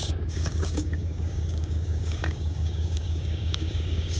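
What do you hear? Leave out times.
A steady low mechanical hum.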